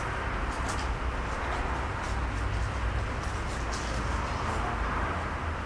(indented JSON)
{
  "title": "Les poules de la cave40",
  "date": "2010-09-16 16:31:00",
  "description": "Le repas des poules à la cave40\nBourges\nMais où est Camille ?",
  "latitude": "47.08",
  "longitude": "2.39",
  "timezone": "Europe/Paris"
}